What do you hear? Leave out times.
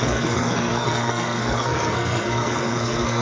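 Steady mechanical hum under a constant hiss, unchanging throughout, with no distinct knocks or events.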